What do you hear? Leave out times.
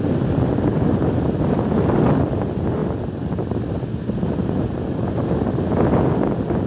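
Strong, gusty wind buffeting the microphone, with reeds rustling.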